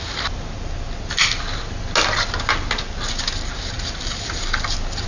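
Small scissors snipping through ribbon fern (Pteris cretica) stems: sharp metallic clicks of the blades about one and a half and two and a half seconds in, then a run of lighter clicks and crackles as the leaves are handled and trimmed.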